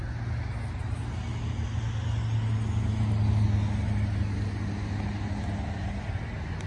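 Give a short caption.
Road traffic from a nearby highway.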